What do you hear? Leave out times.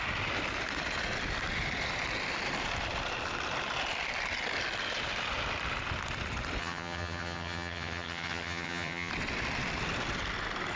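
Converted My Little Pony Equestria Girls radio-controlled toy car and its camera trailer running over coarse tarmac: a continuous rough rumble and rattle of small wheels, with wind noise on the microphone.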